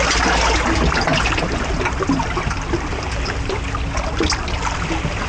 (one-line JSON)
{"title": "Avenue Gustave Doret, Lausanne, Suisse - Le lac Léman la nuit, devant le Théâtre de Vidy à Lausanne", "date": "2021-01-06 23:30:00", "description": "Enregistrement binaural: à écouter au casque.\nBinaural recording: listen with headphones.", "latitude": "46.51", "longitude": "6.61", "altitude": "370", "timezone": "Europe/Zurich"}